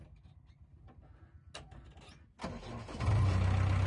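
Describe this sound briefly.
JCB 3DX backhoe loader.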